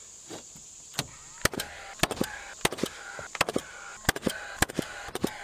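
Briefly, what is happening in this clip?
Cordless framing nailer firing nails into plywood roof decking.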